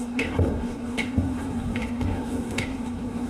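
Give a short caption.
Rope being wound onto the flywheel of a homemade engine converted from a refrigeration compressor, with small clicks and rubbing.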